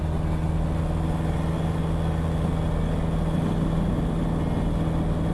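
Piper PA-28 Cadet's four-cylinder piston engine and propeller running at high power at a steady pitch, heard from inside the cockpit during the takeoff roll.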